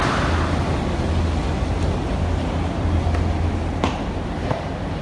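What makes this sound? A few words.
city ambience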